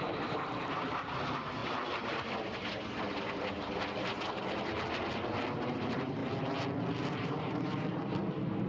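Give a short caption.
F-22 Raptor fighter jet's twin F119 turbofan engines, heard loud and continuous as the jet flies overhead. A sweeping, wavering tone shifts through the noise as it passes.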